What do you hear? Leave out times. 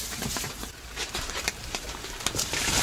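Camping gear being handled and shifted.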